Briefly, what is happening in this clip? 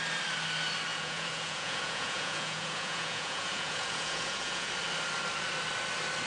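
Heavy diesel farm engines running steadily as a four-wheel-drive tractor tows a loaded semi dump truck stuck in the mud, with a faint whine that drifts slightly lower in pitch.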